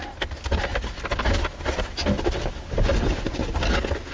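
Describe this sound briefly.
Irregular clicks, taps and rustling of hands working on wiring and parts at the steering column under a car's dashboard, with a few louder knocks.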